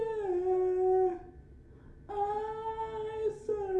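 A woman singing unaccompanied in long, drawn-out notes: one held note slides down and ends about one and a half seconds in, then after a short pause another long note is held to the end.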